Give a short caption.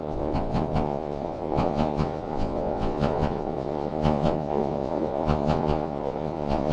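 Engine of a 1913 J. I. Case 30-60 tractor running slowly, a steady rumble with a regular clatter of sharp clicks from its exposed valve gear.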